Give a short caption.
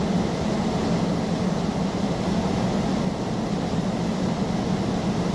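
Steady low hum and hiss of a vehicle cabin, the engine idling with the car stopped.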